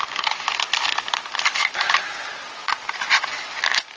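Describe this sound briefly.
Plastic case of a laptop charger being pried open along its seam with a flathead screwdriver: irregular sharp clicks and cracks of the plastic, with scraping of the blade.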